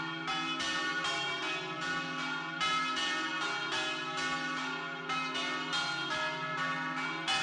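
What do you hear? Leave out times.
Several large bronze church bells swinging under electric drive and ringing together in a festive doppio peal, heard close up in the belfry: a dense, continuous run of overlapping clapper strikes over the bells' sustained hum.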